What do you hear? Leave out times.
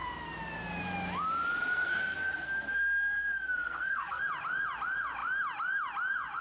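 Sirens of UK emergency vehicles on blue lights, a police van, an ambulance and a fire service van in turn. First a wail slowly rising and falling.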